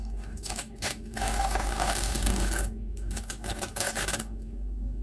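Paper masking tape being peeled off the edge of a freshly painted speaker cabinet: a run of crackly ripping strokes with short pauses between them, stopping about four and a half seconds in.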